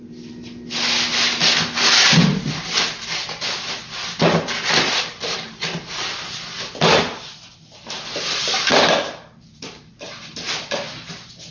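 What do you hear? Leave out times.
Paper rustling and scraping in irregular bursts as a dog noses, chews and pushes a roll of brown builder's paper across a paper-covered floor.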